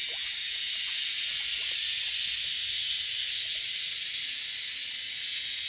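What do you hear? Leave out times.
Insects in the forest buzzing steadily in a high-pitched chorus with a slight even pulse.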